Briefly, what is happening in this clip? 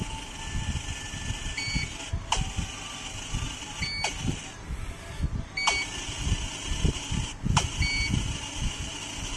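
Amway eSpring water purifier control board beeping.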